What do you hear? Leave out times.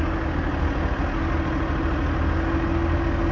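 Sherp amphibious ATV's diesel engine running steadily as it drives.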